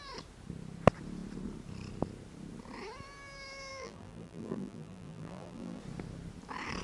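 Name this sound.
cat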